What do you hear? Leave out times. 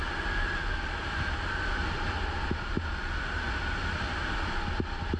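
Steady wind rush on a moving camera's microphone, with the continuous scrape and hiss of a snowboard sliding down a snow slope.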